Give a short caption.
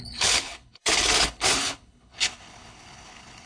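Cordless Bauer power driver with a socket spinning a fastener on an engine's coolant-outlet fitting in several short bursts.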